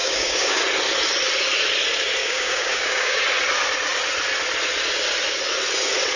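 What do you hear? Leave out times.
HO-scale CC201 model diesel locomotive running at full speed around the track: a steady whir of its motor and gears, with the wheels rolling on the rails.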